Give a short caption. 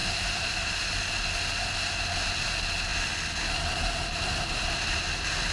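Sportbike riding at a steady speed: a constant rush of wind on the microphone over the engine's even running, with no change in pitch or level.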